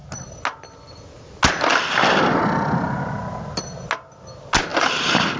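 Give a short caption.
8-inch 5.56 AR pistol with a SureFire SOCOM Mini suppressor firing 112-grain subsonic rounds.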